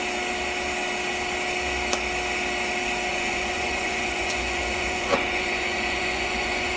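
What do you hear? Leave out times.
DC TIG welding arc from a TIG torch on a MIG welder set to about 60 amps, running steadily as a hiss with a constant whine, broken by a few sharp pops. The arc is still hot enough to blow a hole through the two thin pieces being tacked.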